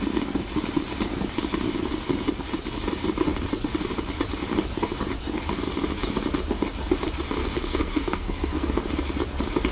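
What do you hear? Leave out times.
Oxalic acid boiling inside the heated copper tube of a homemade oxalic acid vaporizer.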